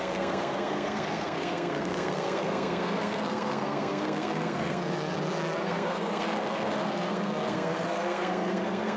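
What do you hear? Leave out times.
Several WTCR touring cars, 2.0-litre turbocharged four-cylinder TCR racers, racing past at full throttle with their engine notes overlapping. Their pitch climbs and drops again and again as they change gear.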